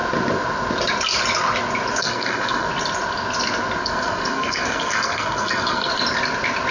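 Hot broth dripping and splashing back into the pot from a whole boiled chicken held above it, in scattered drops, with a louder splash about a second in.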